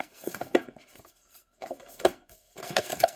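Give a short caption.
Rigid paperboard packaging being handled: box and lid slid apart, rubbed and set down on a wooden table, giving irregular taps, knocks and scraping rubs.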